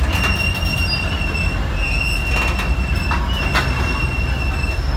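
Train wheels squealing against the rails as railcars roll past: a steady high-pitched squeal over a low rumble, with a few sharp clicks about halfway through.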